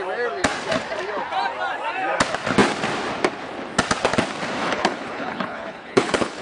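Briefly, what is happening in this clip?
Aerial fireworks bursting overhead.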